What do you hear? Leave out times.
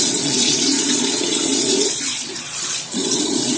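Water running from a tap into a sink while a man splashes it onto his face, fuller in several stretches with short breaks between.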